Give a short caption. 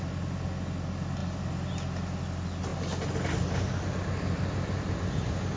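Diesel engines running steadily: a Mahindra 575 DI tractor idling close by and a JCB 3DX backhoe loader working its loader arm.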